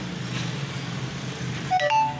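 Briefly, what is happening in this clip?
Steady low mechanical rumble.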